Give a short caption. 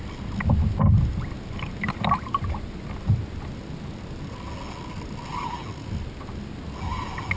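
Choppy water slapping and knocking against a plastic kayak hull over a low steady wash of waves, with irregular sharp knocks.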